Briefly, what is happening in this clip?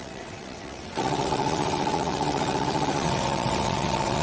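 A machine motor runs steadily and evenly with a hum of several tones.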